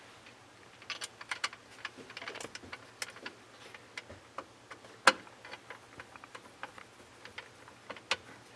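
Light, irregular metal clicks and ticks as a small screwdriver turns the retaining screw into the metal knob of a battery disconnect switch, with one sharper click about five seconds in.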